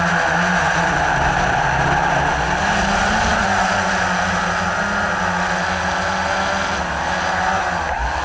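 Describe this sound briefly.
Blade 350 QX3 quadcopter's brushless motors and propellers whining steadily, heard from the drone's own camera.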